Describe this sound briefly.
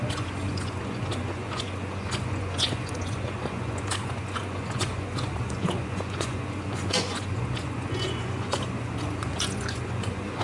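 Close-miked eating sounds of rice and curry being eaten: chewing, wet mouth smacks and sharp clicks at irregular intervals, over a steady low hum.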